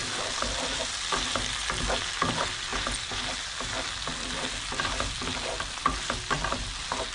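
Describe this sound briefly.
Chicken and vegetables sizzling in a nonstick wok while a wooden spatula stirs them, with many small scrapes and taps on the pan.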